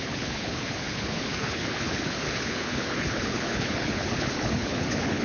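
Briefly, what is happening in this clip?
Surf washing in and out over a pebble beach, a steady rushing hiss with a low rumble of wind on the microphone.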